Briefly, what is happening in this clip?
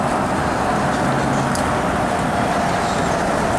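Commuter train approaching a station platform: a steady rumble of the train running on the rails.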